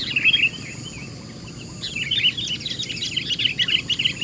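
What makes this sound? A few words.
bulbul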